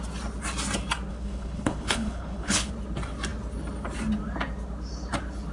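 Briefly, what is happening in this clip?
A kitchen knife slicing a sweet potato into thin fry strips on a plastic cutting board.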